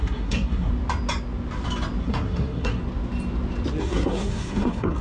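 Unpacking a standing desk: scattered clicks and knocks as its metal support bar and the cardboard box are handled, with short squeaks near the end as the polystyrene packing is moved. A steady low hum runs underneath.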